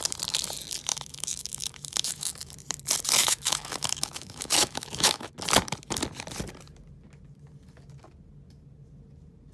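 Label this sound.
booster pack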